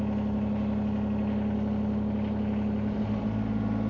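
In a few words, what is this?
tractor engine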